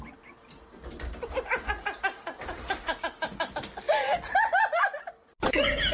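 A person laughing in short repeated bursts. About five and a half seconds in it cuts off, and a golden retriever starts howling, louder, with a wavering high pitch.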